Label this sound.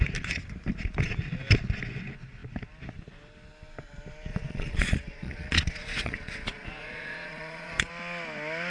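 snowmobile engine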